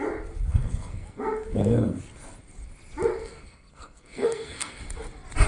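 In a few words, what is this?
dog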